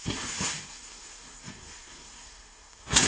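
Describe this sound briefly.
Knocks and clatter as someone moves about in a bus's driver's cab, over a steady low rumble.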